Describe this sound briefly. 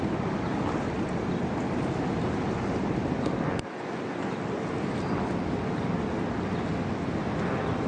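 Steady rush of whitewater in the upper Niagara River rapids, with some wind on the microphone.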